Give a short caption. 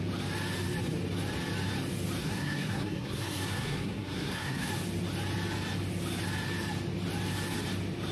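UV flatbed printer running.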